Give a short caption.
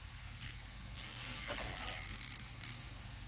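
Spinning reel's drag buzzing in short high-pitched bursts as a hard-fighting fish pulls line against it, with the drag tightened: two brief buzzes.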